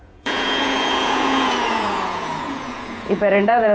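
Sujata mixer grinder grinding shredded coconut with water for coconut milk: it starts suddenly about half a second in, runs at full speed for about a second, then is switched off and winds down, its whine falling in pitch as it slows.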